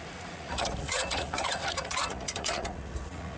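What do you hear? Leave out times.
Metal clicking and clanking from hitching up a trailer: rusty hitch hardware handled and the trailer's tongue jack cranked, many quick irregular knocks over a low steady hum.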